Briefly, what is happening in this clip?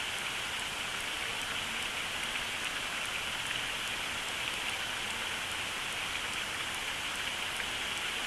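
Steady, even outdoor hiss picked up by the nest camera's microphone, with no distinct calls or knocks.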